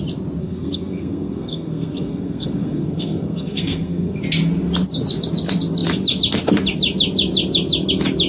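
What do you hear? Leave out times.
Quail chick giving distress peeps while caught in a tokay gecko's jaws.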